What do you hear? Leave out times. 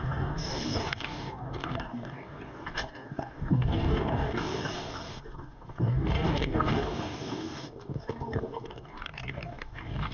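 Scuba diver breathing through an Atomic regulator underwater.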